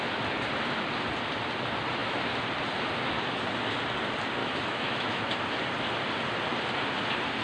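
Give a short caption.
Monsoon rain falling steadily: an even hiss of rain, with a few slightly louder drops now and then.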